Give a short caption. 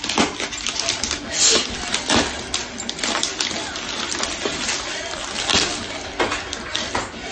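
Plastic mailer bag being slit, torn open and crinkled by hand, with several sharp snaps scattered through.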